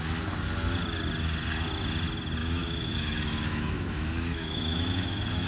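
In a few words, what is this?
insects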